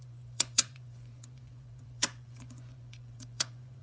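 A Chromebook keycap clicking as a finger pushes it down onto its scissor hinge clips: five sharp plastic clicks, the loudest a quick pair about half a second in, then single clicks near the middle and near the end, over a low steady hum. The clicks are the keycap snapping into place on its hinges.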